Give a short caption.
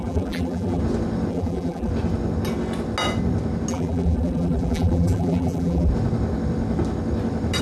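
Metal spoon clinking against a ceramic plate while eating: a few sharp clinks.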